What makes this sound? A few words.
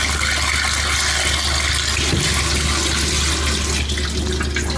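water pouring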